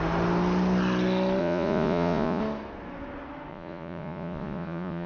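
Porsche Cayman GT4's flat-six engine accelerating hard, its revs rising steadily for nearly three seconds. The revs and volume then drop sharply, and it runs on more quietly as the car pulls away.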